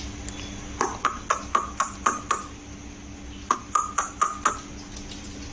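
Two quick runs of sharp taps with a short ringing tone, about five a second: seven taps, then a pause, then five more.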